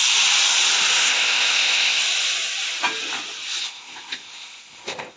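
Loud sizzling hiss as dal cooking water (yelvani) is poured into a kadhai of hot oil and fried masala. It dies away over about four seconds as the liquid settles, with a few light knocks near the end.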